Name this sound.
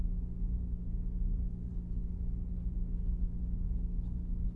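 wire handling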